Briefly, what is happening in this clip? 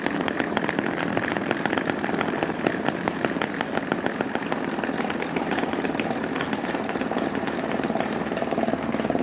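Several electric fans, an orange box fan among them, running together: a steady whirring with a fast, even rattle of ticks running through it.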